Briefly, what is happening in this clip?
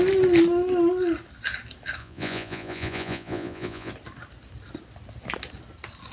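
A bag of Lay's Poppables potato snacks crinkling and the chips crunching as they are eaten, in irregular bursts of crackle.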